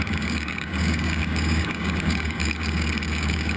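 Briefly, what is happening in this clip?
Cessna 172's piston engine and propeller running steadily in flight, a constant low drone with rushing air, heard inside the cabin.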